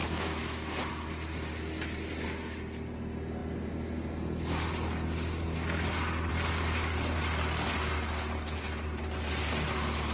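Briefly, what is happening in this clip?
Cat 299D3 compact track loader's diesel engine running at high throttle, driving a spinning CIMAF forestry mulcher drum, as a steady loud drone with a hiss and scattered crackles of brush being shredded.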